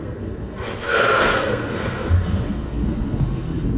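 A person drawing one deep breath in, about a second in, to hold it for a breath-holding game, over a low steady rumble.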